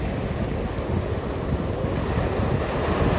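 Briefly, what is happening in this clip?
Ocean surf rushing and washing, mixed with wind noise on the microphone.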